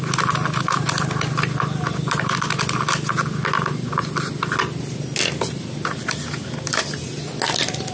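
Small plastic clicks and scratches as the thumb-screw knob is unscrewed and the plastic air filter cover is worked off a brush cutter's carburetor, with a few sharper knocks in the second half.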